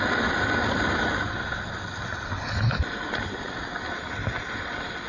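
Snowboard sliding through powder snow: a steady hiss that slowly fades, with a couple of sharp knocks about three seconds in.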